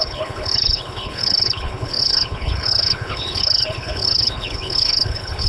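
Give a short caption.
An insect chirping steadily in the grass.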